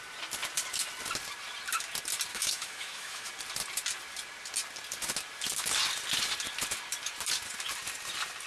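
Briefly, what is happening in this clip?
Small metal parts of an air-rifle filling unit clicking and tapping irregularly as they are handled and fitted together by hand.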